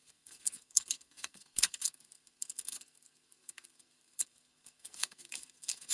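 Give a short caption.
Handling noise from assembling a softbox and its light stand: irregular clicks, taps and short rustles of parts being fitted and adjusted, over a faint steady hum.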